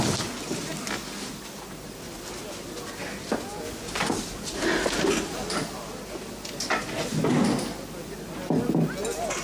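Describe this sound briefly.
Glass and bottle clinking as a drink is poured.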